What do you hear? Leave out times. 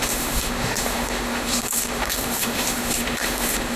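Close-miked chewing of a mouthful of brisket sandwich, with many irregular wet mouth clicks and smacks.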